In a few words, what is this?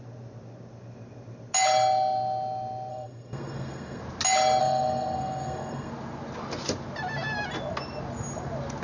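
doorbell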